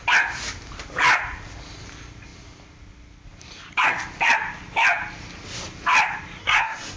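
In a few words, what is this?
dog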